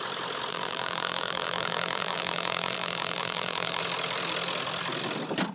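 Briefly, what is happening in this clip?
Ford 7.3L Power Stroke turbo-diesel V8 idling steadily.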